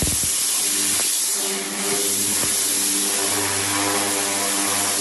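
Pressure washer running steadily, its high-pressure jet hissing as it strips paint, already softened in an alkaline stripping bath, off a steel car fender, over the steady drone of the machine. A couple of brief knocks sound about a third of half a second in.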